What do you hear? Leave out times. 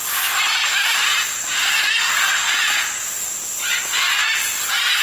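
A flock of macaws calling.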